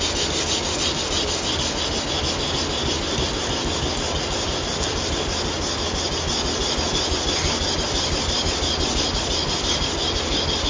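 Steel kitchen knife blade being rubbed back and forth over a wet Tsushima Nagura natural whetstone with mud on its surface, a polishing pass. It is a faint, steady rubbing scrape.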